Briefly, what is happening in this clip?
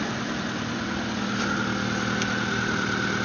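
Hyundai Getz four-cylinder petrol engine idling steadily just after its first start with a newly fitted timing belt and tensioner.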